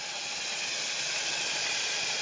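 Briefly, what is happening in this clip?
Steam whistle of a 5-inch gauge live-steam model locomotive: one blast that steps up in pitch.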